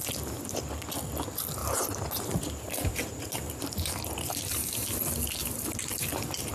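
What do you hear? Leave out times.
Close-miked eating by hand: wet chewing and lip-smacking of mouthfuls of curried chicken and egg.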